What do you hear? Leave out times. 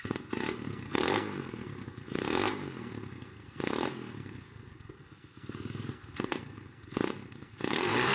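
SSR pit bike's single-cylinder four-stroke engine, run up right after an oil change.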